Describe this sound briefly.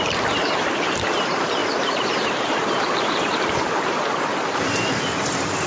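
River water lapping and trickling around a crocodile swimming low at the surface.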